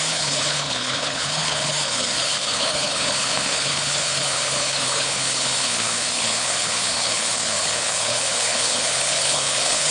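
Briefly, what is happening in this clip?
Turbocharged International Harvester hot stock pulling tractor's diesel engine running wide open under the load of the sled, its pitch sagging and wavering as it lugs.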